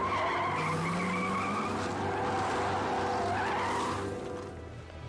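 BMW E60 sedan's tyres squealing as it brakes hard and skids to a stop. The squeal lasts about five seconds, wavering in pitch, then fades out.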